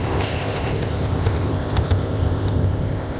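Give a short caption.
HO-scale model train rolling along its track: a steady low hum with many light, rapid ticks over it.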